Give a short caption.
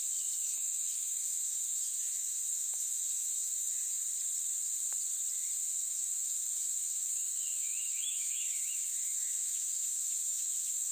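Steady high-pitched chorus of insects, continuous and unchanging.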